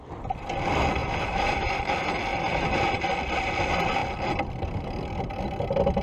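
Sheet winch on a racing sailboat spinning with a fast, steady ratcheting buzz as the jib sheet is hauled in during a tack. It starts about a second in and stops shortly after the middle.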